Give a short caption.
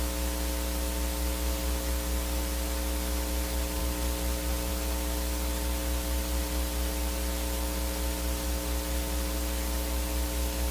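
Steady electrical mains hum with its overtones over a constant static hiss.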